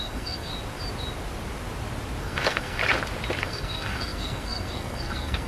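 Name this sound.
bird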